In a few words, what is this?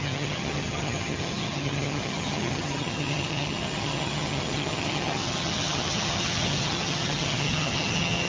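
traffic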